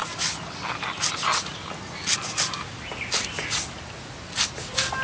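Small knife cutting through handfuls of fresh chickpea greens held in the hand: faint, crisp irregular snips of the stems, about two a second.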